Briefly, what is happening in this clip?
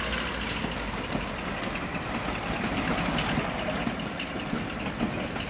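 Class 35 Hymek diesel-hydraulic locomotive's Maybach V16 engine working under load as it hauls a train, a loud heavy thrash with exhaust smoke.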